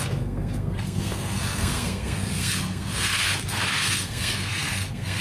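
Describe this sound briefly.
A cloth wiping a chalkboard.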